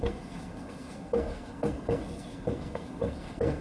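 Marker pen writing on a whiteboard: about eight short, irregular strokes and taps of the felt tip against the board.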